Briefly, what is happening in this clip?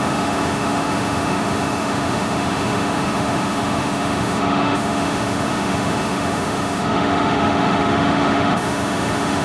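Compressed-air spray gun hissing as etching primer is sprayed, the hiss easing off for short pauses several times, over a steady mechanical hum.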